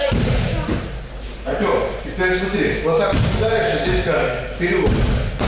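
Bodies landing on a padded wrestling mat during breakfall and roll practice: about four dull thuds, with a sharp slap near the end, under voices talking in the hall.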